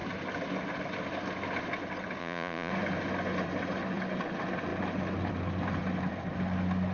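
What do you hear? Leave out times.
Kubota DC-70 Plus rice combine harvester running under load while harvesting: a steady diesel engine drone mixed with the whir and clatter of its cutting and threshing machinery.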